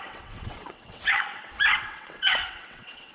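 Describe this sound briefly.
Rabbit-hunting beagles baying on a jumped rabbit's track.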